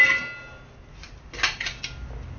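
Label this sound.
leaf spring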